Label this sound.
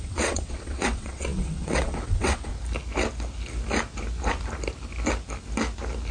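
chewing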